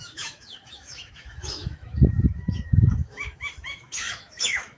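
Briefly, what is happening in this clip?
Common myna calling.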